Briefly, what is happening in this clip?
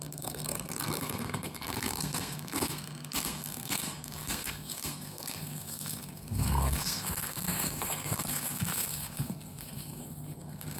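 Plastic shrink-wrap film being torn and peeled off a cardboard box by hand, crinkling and crackling unevenly.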